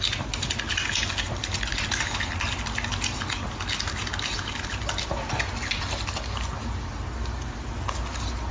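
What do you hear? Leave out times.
A raccoon chewing and smacking on soft fruit: faint wet clicks and smacks in irregular runs, over a low steady hum.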